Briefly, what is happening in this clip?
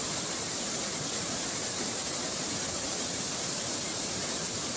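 River in flood rushing over rocks and rapids.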